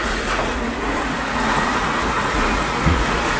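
Shower head spraying water steadily, the spray hitting the far wall of a plastic corner shower stall and running down to the drain. Two faint knocks come near the end.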